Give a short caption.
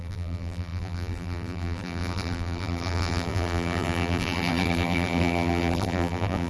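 Pittsburgh Railways streetcar No. 3756 rolling past on steel rails, the rumble of its wheels growing louder as it comes close.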